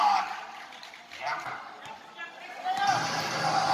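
Indistinct talk from a basketball game's play-by-play commentary and the crowd. It is loud at the start, drops to a quieter stretch in the middle, and comes back loud near the end.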